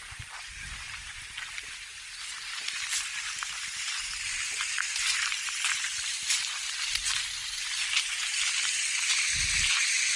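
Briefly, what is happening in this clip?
Waterbirds calling from the bay over a steady outdoor hiss, with short crunching clicks of footsteps on gravel and pebbles.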